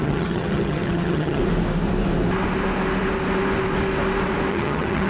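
Truck engine running steadily with tyre and road noise while driving through a road tunnel; a low, even drone whose pitch rises slightly about halfway through.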